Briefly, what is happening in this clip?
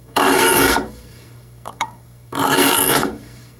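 A saw file rasping across the teeth of a handsaw as the saw is sharpened.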